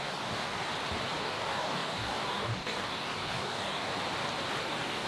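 Small rocky forest creek running over stones, a steady rushing babble close by.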